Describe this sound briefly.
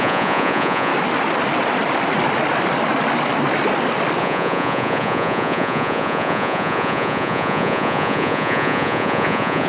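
Shallow rocky stream rushing and splashing over stones: a steady, unbroken water noise.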